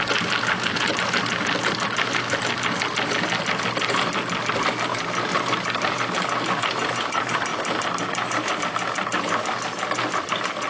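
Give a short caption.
Homemade fabric dye machine running: a small electric motor turns wooden pulleys by belt and drives meshing plywood gears, giving a steady, rapid clatter over a low hum.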